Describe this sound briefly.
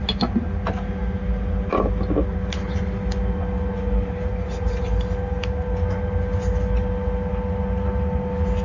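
Sharp clicks and light knocks of metal automatic folding knives being handled and set down on a wooden table.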